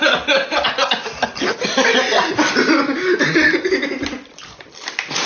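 Teenagers laughing and coughing, spluttering as they chug water from plastic bottles, with a few sharp clicks near the end.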